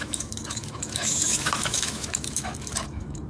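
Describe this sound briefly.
Wire fox terrier snapping and biting at the spray from a garden hose, giving irregular short snaps of its jaws over the hiss of the water.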